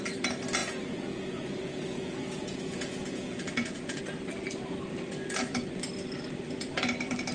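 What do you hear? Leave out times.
Metal spatulas clacking and scraping on a hot teppanyaki griddle as a chef chops and turns fried rice and egg, in irregular sharp clacks, over food sizzling and a steady low hum.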